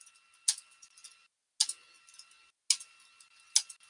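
Computer keyboard keys clicking as a line of text is typed. Louder keystrokes come about once a second, with fainter clicks between them.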